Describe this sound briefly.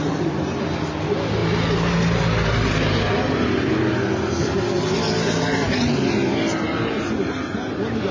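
A field of Limited Late Model stock cars racing around a short oval at full throttle.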